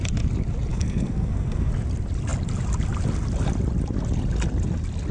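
Wind rumbling on the microphone, with small waves lapping against shoreline rocks. A few light clicks, the sharpest one under half a second in.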